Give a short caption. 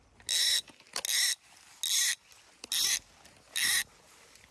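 A fly reel's click-pawl ratchet buzzing in six short, evenly spaced bursts as line runs through it.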